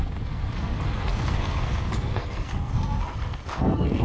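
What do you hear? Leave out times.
Mountain bike running fast down a loose dirt-and-gravel trail: a steady rumble of wind buffeting the microphone, over the hiss and crunch of knobby tyres on gravel.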